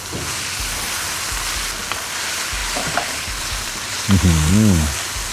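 Shredded raw green papaya and pork sizzling in hot oil in a wok, stirred and tossed with a wooden spatula, with faint scrapes of the spatula. A man's voice makes one short drawn-out sound about four seconds in.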